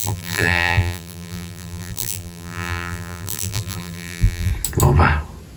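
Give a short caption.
Computer mouse and keyboard clicks: scattered single clicks.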